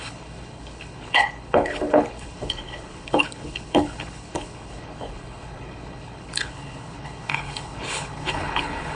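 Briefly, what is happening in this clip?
A spoon clinking and scraping against a ceramic bowl as rice with bean sprouts is mixed and eaten, with quiet chewing between the clinks.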